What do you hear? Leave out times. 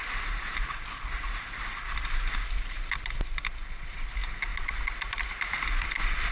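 Mountain bike ridden fast down a gravel forest trail, heard from a handlebar-mounted camera: tyres hissing over gravel, the bike rattling and clicking over bumps in bursts, with a low rumble of wind on the microphone.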